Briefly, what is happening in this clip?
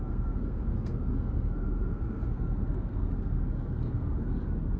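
Steady cabin noise of an Airbus A380 at cruise: an even rush of airflow and engine drone, heaviest in the low range.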